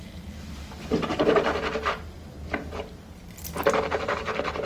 Sound effects > Natural elements and explosions
WATRMvmt water movement glass MPA FCS2
water being moved in a glass
manipulated, water